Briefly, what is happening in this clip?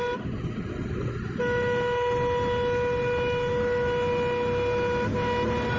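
A vehicle horn sounding over motorcycle engine and wind noise.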